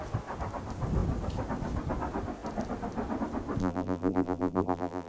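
Steam exhaust beats of the LNER B12 4-6-0 No. 8572, a rapid, even chuffing as it works hard uphill out of sight, echoing back across the fields. Low gusts of wind buffet the microphone near the start and again near the end.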